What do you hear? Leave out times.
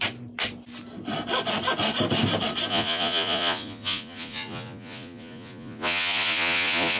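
A wooden dowel being trimmed with a flush-trim saw: a quick run of sharp clicks and taps.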